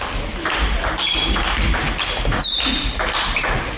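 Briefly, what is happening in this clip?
Table tennis rally.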